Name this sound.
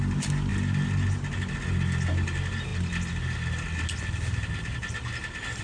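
car engine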